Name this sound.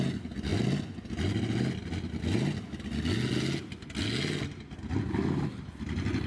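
truck engine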